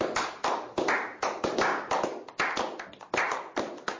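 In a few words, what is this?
knife chopping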